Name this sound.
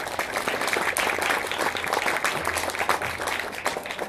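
applause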